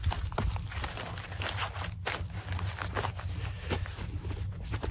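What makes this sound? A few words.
Velcro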